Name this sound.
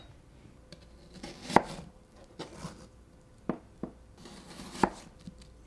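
knife chopping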